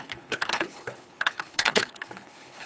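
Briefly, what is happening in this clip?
Plastic Lego bricks clicking and clattering as they are handled and pressed onto a baseplate: irregular sharp clicks.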